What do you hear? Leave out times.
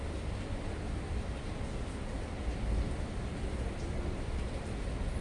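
Heavy rain falling, a steady hiss with a low rumble underneath.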